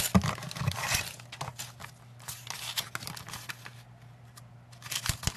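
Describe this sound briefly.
Packaging of a small brick-toy set being opened: the cardboard box and its paper contents crinkle and tear in several bursts.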